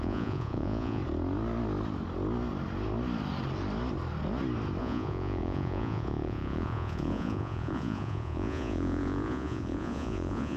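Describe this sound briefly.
Dirt bike engine revving hard and continuously under the rider's throttle, its pitch constantly rising and falling as it is ridden along a rough woods trail.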